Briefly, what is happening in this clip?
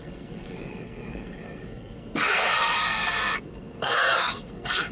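A man snoring.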